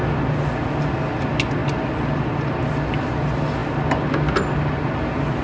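Scattered sharp metallic clicks and taps of pliers working a drive pulley onto a dryer motor's shaft, a handful over a few seconds, the first the loudest, over a steady low hum.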